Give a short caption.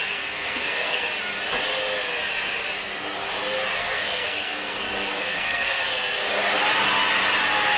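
Rotary polisher with a wool pad buffing cutting compound on a car's painted bonnet.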